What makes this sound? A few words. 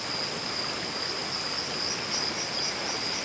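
cricket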